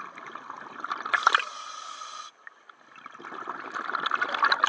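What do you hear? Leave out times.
Scuba diver breathing through a regulator underwater: short hissing inhalations through the demand valve alternate with louder, gurgling bursts of exhaled bubbles, several breaths in a row.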